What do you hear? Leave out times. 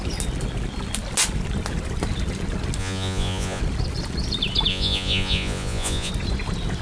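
A large wood bonfire burning with a steady low rush and a few sharp, loud pops.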